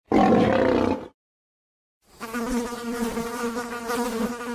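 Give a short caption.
A string of separate animal-sound clips cut one after another, with abrupt changes and short gaps.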